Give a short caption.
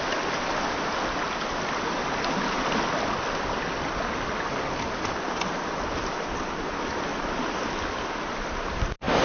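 Fast-flowing river water rushing steadily past rocks.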